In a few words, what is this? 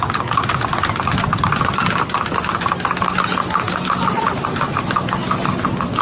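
horse hooves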